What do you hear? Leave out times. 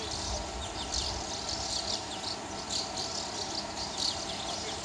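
A flock of small birds flying overhead, giving many overlapping high, shrill calls that fall in pitch.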